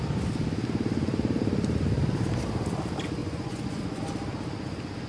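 A motor vehicle engine running close by, with a fast even pulse; it grows louder about two seconds in and then fades away, as if passing.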